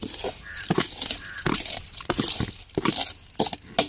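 A metal ladle scraping and knocking against an aluminium bowl as soaked rice is pushed out of it into a pot of boiling gravy. The sharp clinks come irregularly, about ten of them, the loudest near the end, with the soft slop of wet rice landing in the liquid.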